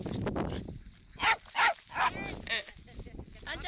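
A dog barking: four short barks in quick succession, starting about one and a half seconds in, after a second of noisy rumble from wind and movement.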